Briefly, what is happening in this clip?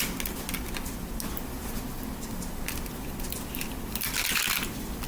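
Candy wrappers crinkling as they are handled, in a few short bursts.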